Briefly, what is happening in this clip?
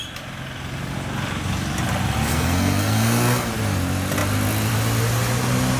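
Street traffic.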